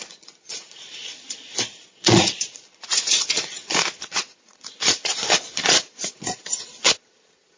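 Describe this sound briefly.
Scissors snipping through paper in a quick run of short, crisp cuts, with paper rustling, as a paper liner for a cake tin is cut out.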